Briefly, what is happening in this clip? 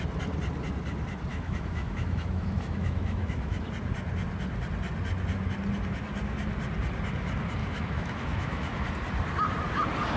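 Shiba Inu panting steadily with its tongue out, in quick even breaths.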